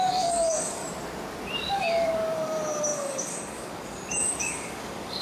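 Forest birds calling: short high chirps scattered throughout, with two long, slowly falling whistled calls in the first half.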